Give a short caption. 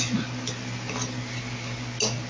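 A utensil clicking against a bowl while a thick anchovy-and-egg batter is stirred.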